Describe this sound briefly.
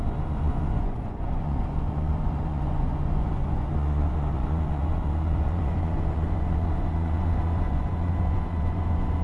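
Benelli TRK 502's parallel-twin engine running steadily under way, heard from the rider's seat.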